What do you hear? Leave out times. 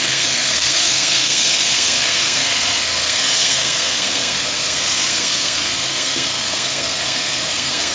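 Floured, egg-dipped colin fillets shallow-frying in hot oil in a frying pan: a steady sizzle that swells and eases a little.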